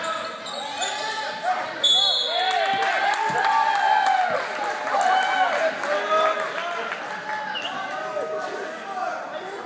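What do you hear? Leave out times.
Basketball bouncing on a gym floor while many voices shout and talk across a large hall.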